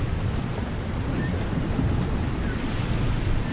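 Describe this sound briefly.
Seaside wind and surf: small waves washing on the shore with wind gusting on the microphone, a steady hiss with an uneven low rumble.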